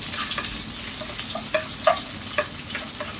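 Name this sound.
frying food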